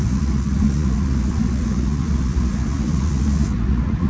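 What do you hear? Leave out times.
Paint spray booth's ventilation fans running with a steady low rumble, under the hiss of a spray gun laying a drop coat at about 10 psi.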